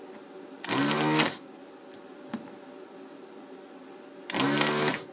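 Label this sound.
desoldering gun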